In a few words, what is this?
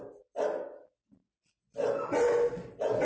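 dog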